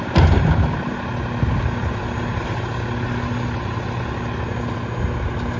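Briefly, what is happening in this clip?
Rear-loader garbage truck (Mack LEU with a Heil 5000 body) running at idle.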